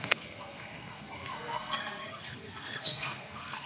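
Outdoor pond background of distant voices and bird calls, short curved calls coming most in the second half. There is a sharp click shortly after the start and another near the end.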